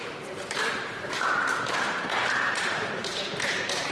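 Echoing sports-hall sound of players' indistinct voices, with a run of short thuds and taps every half second or so and a few brief high tones.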